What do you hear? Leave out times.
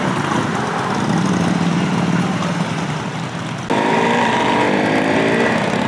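Motorcycle engines idling among a group of riders.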